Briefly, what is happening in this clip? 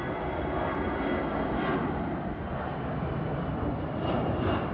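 Jet engines of a Eurowings Airbus A320-family airliner at takeoff thrust as it climbs away.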